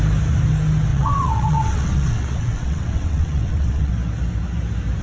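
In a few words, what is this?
zebra dove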